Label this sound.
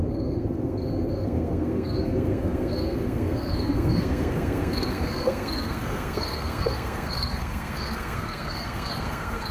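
cricket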